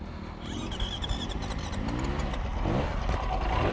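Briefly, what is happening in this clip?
Dirt bike engine running under throttle, its pitch rising and falling as it is revved several times.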